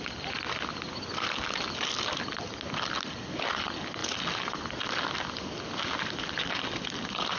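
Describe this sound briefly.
Footsteps crunching on loose gravel while walking, an irregular run of short crunches.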